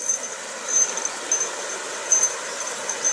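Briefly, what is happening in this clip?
A steady rushing background noise.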